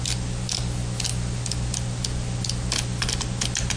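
Pages at the corner of a book flicked one at a time with the thumb: a slow, uneven run of separate paper clicks, closer together near the end, over a steady low hum. Flicked slowly like this, it stands for a low frame rate, few frames per second.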